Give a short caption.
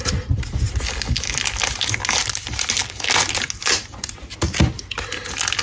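Plastic wrapping and card sleeves crinkling and rustling as they are handled, with scattered sharp clicks and snaps.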